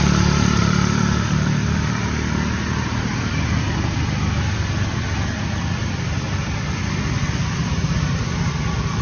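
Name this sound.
engine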